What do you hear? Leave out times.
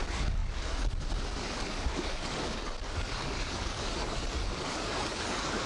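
Strong wind buffeting the microphone.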